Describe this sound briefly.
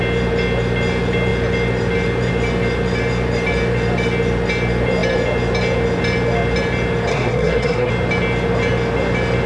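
Diesel train approaching, its engine running with a steady hum.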